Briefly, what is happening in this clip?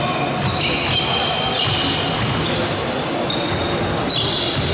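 Basketball being played in an echoing sports hall.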